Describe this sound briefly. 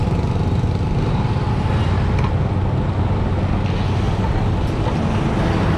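Road-vehicle engine running steadily under way, with traffic and road noise, as heard while riding along a city street.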